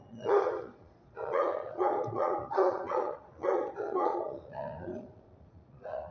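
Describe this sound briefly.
Dogs barking in a shelter kennel.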